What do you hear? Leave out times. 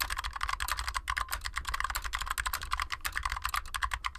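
Fast, continuous typing on a 60% mechanical keyboard with clicky blue Alps SKCM switches, DCS-profile keycaps and an aluminium case: a dense stream of sharp key clicks, broken by a few brief pauses.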